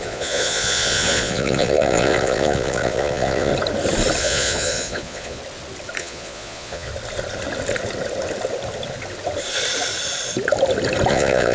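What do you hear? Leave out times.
Scuba diver breathing through a regulator underwater.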